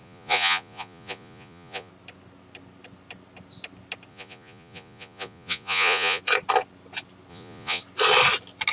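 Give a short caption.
Metal spatula scraping and tapping on a hard, smooth mixing surface while kneading shin urushi lacquer into flour to make a repair paste. Irregular clicks and short scrapes.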